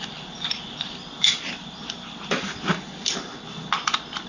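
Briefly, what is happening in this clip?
Small metal parts of a tractor distributor clicking and clinking as the reassembled timing-advance mechanism on its shaft is test-fitted into the distributor housing by hand. A few separate sharp clicks.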